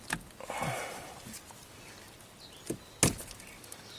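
Wire strippers working on an insulated ground wire: a faint click, a brief scraping as the insulation is pulled off, then two sharp clicks of the tool near the end.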